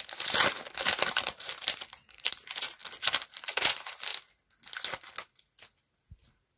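Foil wrapper of a 2016-17 Panini Threads NBA trading card pack crinkling as it is pulled open and the cards are slid out. The crinkling is dense for about five seconds, then thins out and dies away near the end.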